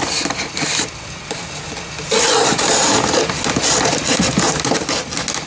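A blade cutting and scraping through the tape seal of a cardboard box, with scattered clicks and taps first and then a rough scraping stretch from about two seconds in until near the end. The blade is struggling to cut through at the box's corner.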